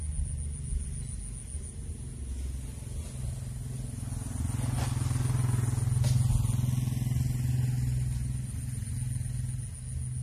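A motorcycle passing by: its engine hum grows louder from about two and a half seconds in, is loudest a little past the middle, then fades away.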